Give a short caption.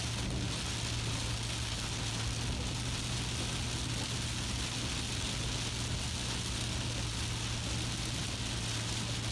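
Heavy rain beating on a vehicle's windshield and roof, heard from inside the cab over engine and road noise.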